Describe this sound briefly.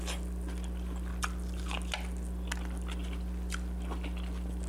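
Close-miked eating of seasoned corn on the cob.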